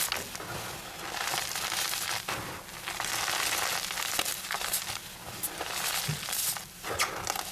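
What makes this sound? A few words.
gym chalk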